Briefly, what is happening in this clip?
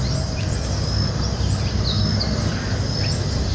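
Several birds give scattered short chirps and calls. Under them runs a steady, regular high-pitched pulsing chirr, like insects, and a continuous low rumble on the microphone.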